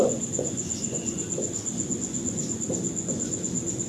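Whiteboard marker writing in soft short strokes, with a brief thump right at the start. Behind it a steady, high, rapidly pulsing trill like a cricket runs without a break.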